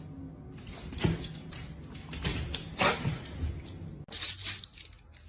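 A dog moving on a tiled kitchen floor: a few short scrapes and clinks, like claws on tile and a jingling collar, the last cluster as it rears back. A faint steady low hum runs underneath.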